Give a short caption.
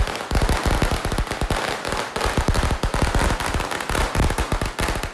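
Strings of firecrackers going off.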